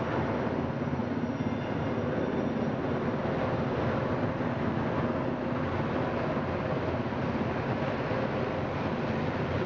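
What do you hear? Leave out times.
Military helicopter flying over the city: a steady rotor and engine noise that holds level throughout.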